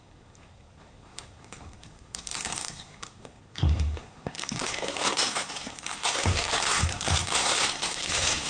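Cellophane wrap being slit with a knife and peeled off a small box: crinkling and crackling that starts about two seconds in, with a few sharp clicks.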